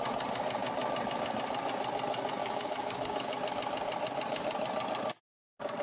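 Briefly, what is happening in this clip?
Jensen #50 live-steam model engine running steadily with a fast, even clatter, its speed held constant by its governor.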